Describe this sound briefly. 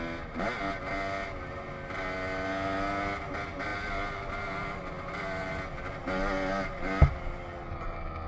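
Dirt bike engine under way, recorded on the bike.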